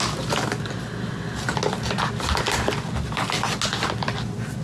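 A resealable foil snack pouch of peanuts being handled: crinkling with a quick run of small clicks, thickest in the middle.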